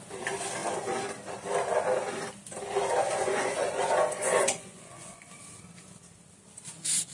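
A steel ladle stirring uncooked rice, chopped vegetables and water in a pressure cooker, in stretches with short breaks, stopping about four and a half seconds in.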